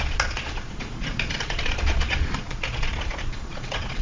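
Typing on a computer keyboard: a quick, irregular run of faint key clicks.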